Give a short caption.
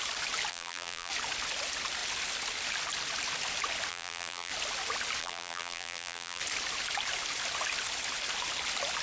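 Running water, like a stream: a steady rushing with many small splashes and trickles.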